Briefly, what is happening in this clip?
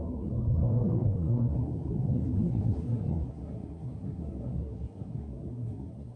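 Thunder rumbling.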